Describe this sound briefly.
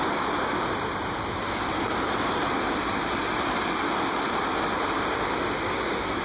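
Lake waves washing onto a sandy beach.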